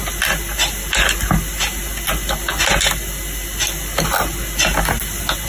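Light clicks and taps of small lock pins and parts being handled after the lock is taken apart: a few faint, sharp clicks scattered irregularly over near silence.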